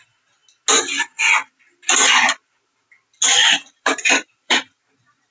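Metal spatula scraping and stirring soaked rice, meat and potatoes in a metal kadai: about six short scrapes, roughly one a second at first and quicker near the end.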